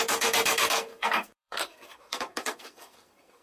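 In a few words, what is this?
hammer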